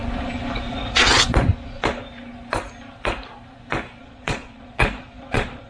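Hammer tapping a granite Belgian block to set it in its mortar bed, with sharp, ringing knocks about every half second starting about two seconds in. Just before the tapping there is a short scraping sound.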